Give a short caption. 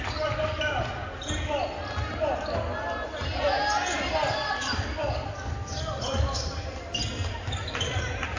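Basketball game in a school gymnasium: many overlapping voices from players and spectators, over a basketball bouncing and feet thudding on the hardwood court.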